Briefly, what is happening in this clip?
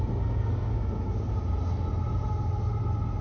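A Florida East Coast freight train led by two GE ES44 diesel-electric locomotives crossing a railway trestle close by, with a deep steady engine rumble.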